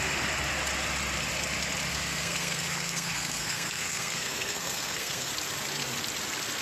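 Heavy rain falling steadily in a downpour, with a low steady engine hum underneath that fades out about halfway through.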